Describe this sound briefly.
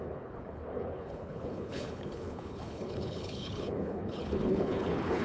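Wind rumbling on the microphone over water lapping at a boat's hull.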